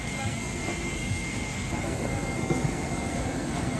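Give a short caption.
Steady airliner cabin noise inside a Boeing 777-300ER.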